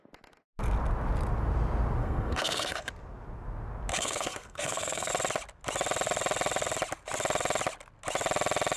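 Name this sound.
airsoft gun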